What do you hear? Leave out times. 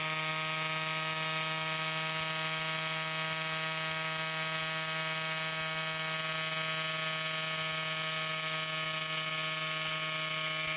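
3D-printed brushless motor, rewound to run off a brushless ESC and spinning a flywheel, speeding up from idle.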